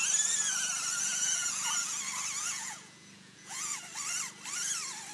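Electric motor of an Axial SCX10 RC crawler whining under throttle as it drives through mud. The pitch climbs and wavers for about three seconds, then rises and falls in about four quick throttle blips near the end.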